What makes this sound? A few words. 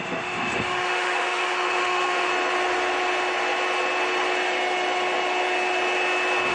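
paint sprayer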